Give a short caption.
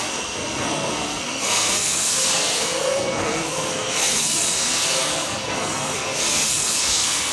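Horizontal stationary steam engine with a large flywheel, driven by compressed air, running slowly.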